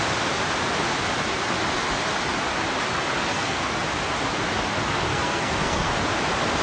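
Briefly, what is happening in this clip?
Pacific surf breaking on rocks and a beach below a sea cliff.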